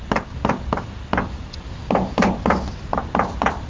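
Chalk writing on a blackboard: a quick, irregular run of sharp taps and short strokes as the chalk strikes and drags across the board.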